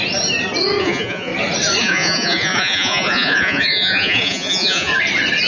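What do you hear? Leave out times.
Many caged songbirds singing at once in a songbird contest: a dense, overlapping chorus of rapid chirps and quick rising and falling whistled notes.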